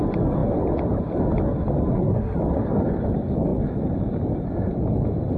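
Wind buffeting the camera microphone over the rumble and rattle of a front-suspension bike rolling fast down a bumpy dirt road, with a few faint ticks in the first seconds.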